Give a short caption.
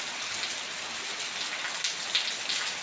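Steady heavy rain falling into shallow puddles and onto stone slabs: a dense even patter of drops, with a few louder individual splashes.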